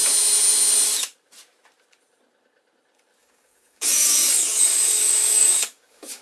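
Power drill with a step bit boring two holes through plywood into the sled's runners: two runs of a steady whine, about a second and a half and about two seconds long, with a pause between them.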